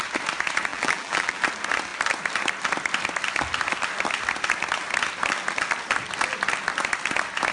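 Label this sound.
audience applause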